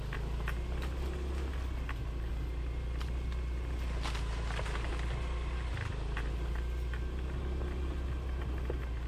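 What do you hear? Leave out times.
Motorcycle running steadily under way, with a heavy low rumble of wind on the microphone and scattered rattles and clicks.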